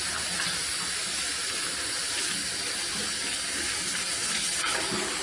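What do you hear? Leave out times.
Tap water running steadily into a bathroom washbasin.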